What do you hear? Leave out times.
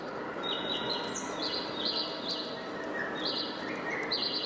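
LGB large-scale model train coaches rolling past along the track.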